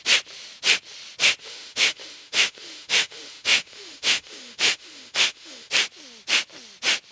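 Kapalbhati breathing: a steady train of short, forceful exhalations through the nose, about two a second, with faint, quick inhalations between them.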